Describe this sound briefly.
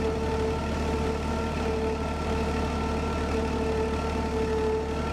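Clark forklift engine running steadily, with a constant high whine over a low rumble.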